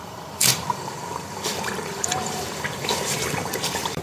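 Spice paste frying in hot ghee in an aluminium pot, faintly sizzling and bubbling as a spatula stirs it, with one sharp knock just over half a second in.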